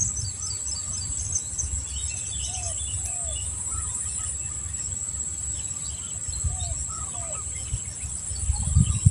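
Steady high-pitched drone of insects, with birds chirping and giving short slurred calls, in pairs. A low rumble swells near the end.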